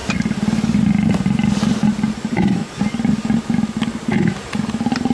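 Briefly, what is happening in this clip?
A pair of leopards growling while mating.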